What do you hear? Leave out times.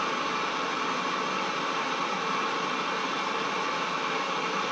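Hand-held gas torch burning with a steady hiss while its flame warms a motorcycle fork's outer tube. The heat expands the tube so the slider bushing can be fitted.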